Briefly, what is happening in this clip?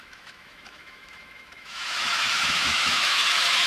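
H0-scale model freight train of hopper wagons rolling on the track: a faint steady running sound with small wheel clicks.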